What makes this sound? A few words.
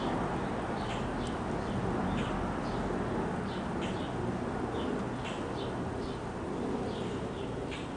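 birds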